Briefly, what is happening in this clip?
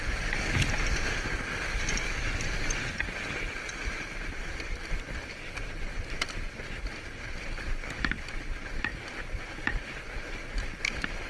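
Fat bike rolling over a packed snow trail.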